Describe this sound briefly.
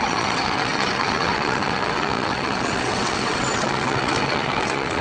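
ALCO RS11 diesel locomotive running steadily as it hauls a short passenger train slowly across a steel truss bridge.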